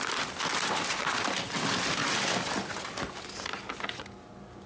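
Paper rustling and crinkling as a gift is unwrapped, with scattered small clicks, stopping about four seconds in.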